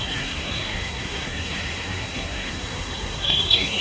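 Outdoor nature ambience: a steady background hiss with faint bird chirps, and a few clearer chirps near the end.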